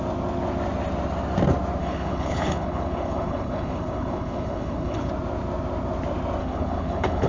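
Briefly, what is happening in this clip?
Cordless drill/driver run in three short bursts, its motor pitch rising as it spins up, backing out screws on a portable generator's housing. A few sharp knocks of tools and parts being handled come between the bursts.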